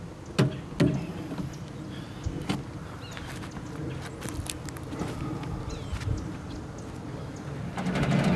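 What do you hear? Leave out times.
Scattered sharp metal clicks and knocks as a log is set on a Wood-Mizer LT10 sawmill's track.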